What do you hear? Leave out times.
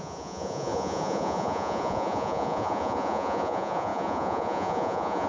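Class 43 HST power cars' diesel engines passing under power with their Mk3 coaches.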